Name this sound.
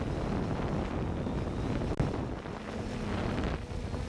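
drone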